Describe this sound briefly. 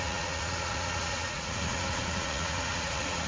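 Bucket truck's engine running steadily to power the hydraulics of an Altec AM55 aerial lift as the boom is raised, with a steady whine over the engine and a slight change in the sound a few times.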